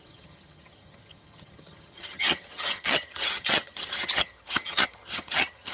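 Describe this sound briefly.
Hand saw cutting through a dry, weathered log.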